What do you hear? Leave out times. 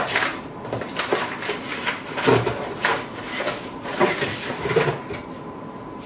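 Unboxing handling noise.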